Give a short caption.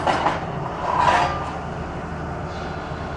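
Caterpillar excavator's diesel engine running steadily while its demolition jaws break up a building.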